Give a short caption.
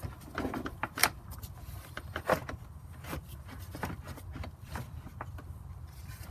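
Irregular clicks, knocks and rubbing of plastic parts being handled as a radiator fan shroud and an intercooler hose are worked into place in an engine bay.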